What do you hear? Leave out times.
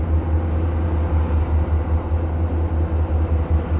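Diesel-electric freight locomotives, three Norfolk Southern units and a leased SD40-2, running as the train moves slowly: a steady low engine drone with a faint held tone.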